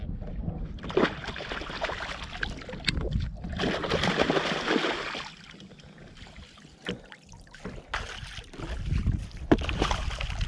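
A hooked snapper splashing and thrashing at the surface beside the kayak in two spells, the first starting about a second in and the second near the end, with a few sharp knocks. Low wind rumble on the microphone throughout.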